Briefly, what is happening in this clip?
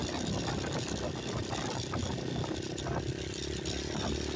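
A 2021 Hawk DLX 250 motorcycle engine running steadily under way on a dirt road, with frequent short knocks and crackles over the drone.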